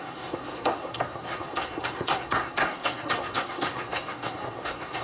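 Chef's knife slicing red bell pepper thin on a cutting board: a quick irregular run of sharp taps as the blade strikes the board, about three a second, loudest in the middle.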